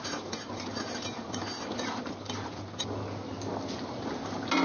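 A metal spatula stirring a thin yam and potato curry in a metal kadai, with irregular clinks and scrapes against the pan. A louder knock comes near the end.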